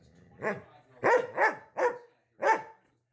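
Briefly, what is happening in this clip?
A Doberman demand-barking: seven sharp, loud barks, singly and in quick runs of two and three, a bark it uses to demand attention from its owner.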